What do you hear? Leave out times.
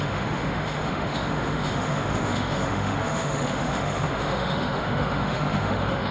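HO-scale model train running along the track: a steady hum of the motor and wheels rolling on the rails.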